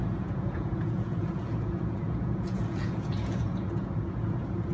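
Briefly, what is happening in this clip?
Steady low room hum, with a few faint light clicks and ticks of small parts being handled on a workbench.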